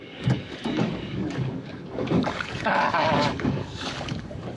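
Fishing reel being wound in as a mackerel is brought up, over the knocking and splashing of water against a small boat's hull and wind on the microphone. A brief, loud wavering tone sounds about three seconds in.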